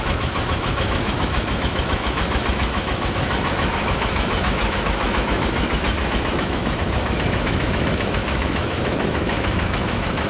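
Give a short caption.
Single-cylinder diesel engine of a công nông farm truck loaded with soil, chugging steadily as it drives along, with a rapid even knock.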